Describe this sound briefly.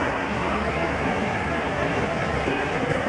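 Steady rushing noise of an airliner cockpit in flight.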